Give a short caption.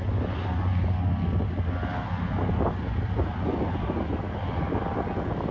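Boat engine running with a steady low drone, with wind buffeting the microphone.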